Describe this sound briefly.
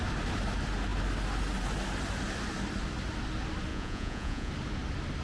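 Steady city street traffic noise with a low rumble.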